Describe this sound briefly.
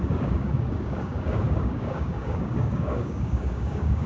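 Freight train of open coal wagons rolling past, a steady low rumble of wheels on rail.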